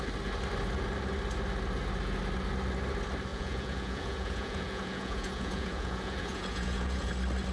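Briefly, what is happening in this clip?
The engine of a truck-mounted drill rig's deck power unit running steadily.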